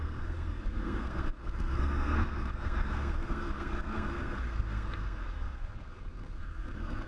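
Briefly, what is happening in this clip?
BMW R1200GS Adventure's boxer-twin engine running at low speed.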